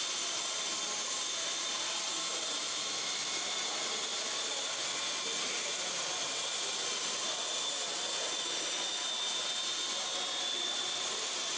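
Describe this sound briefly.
Small electric coaxial-rotor RC model helicopter in flight: motors and rotor blades giving a steady high whine over a rushing hum.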